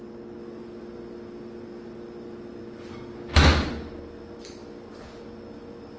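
Refrigerator door shut hard with a single loud slam about three and a half seconds in, over a steady hum.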